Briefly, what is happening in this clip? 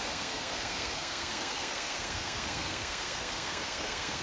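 Waterfall and the rocky stream below it: a steady, even rush of falling and running water.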